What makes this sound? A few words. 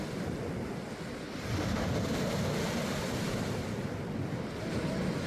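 ocean waves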